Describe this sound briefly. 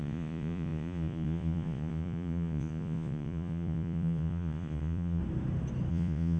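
Caterpillar excavator's diesel engine running steadily, a low rumbling drone heard inside the operator's cab while the control levers are worked.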